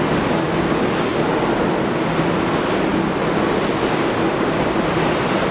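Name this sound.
subway train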